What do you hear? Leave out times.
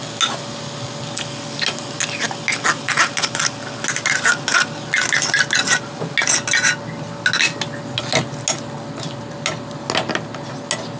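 A spatula scraping and clinking against a stainless-steel wok while stirring baked beans in a thick tomato sauce.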